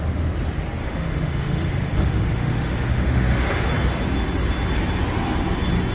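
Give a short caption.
City street traffic: car engines running and passing, a steady low rumble with a few light clicks.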